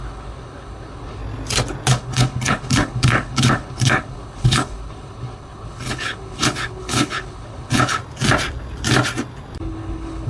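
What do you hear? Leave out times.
A kitchen knife cutting vegetables on a wooden cutting board.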